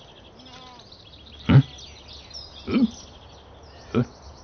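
Birds chirping in the background, broken by a few short sharp sounds about a second apart, the first the loudest.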